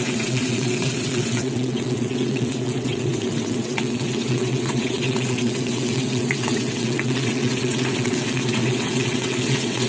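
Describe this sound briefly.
Whole fish frying in hot oil in a pan: a steady sizzle with scattered small crackles and spits, over a steady low hum.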